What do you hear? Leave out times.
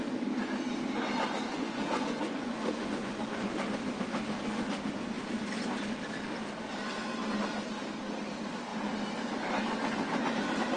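BNSF intermodal freight train rolling past, a steady loud rumble of the cars with steel wheels clicking irregularly over the rail joints.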